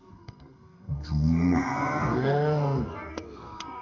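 Several men shouting together in one long, drawn-out yell that starts about a second in and lasts about two seconds, cheering a cricket ball hit high for a six.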